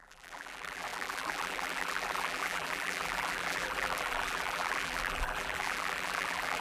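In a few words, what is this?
applause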